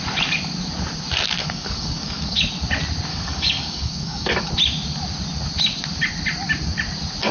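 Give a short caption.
Small twig fire crackling in a flatpack firepit.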